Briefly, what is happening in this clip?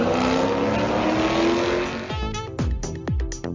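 Drag-race launch: car engines running at the line.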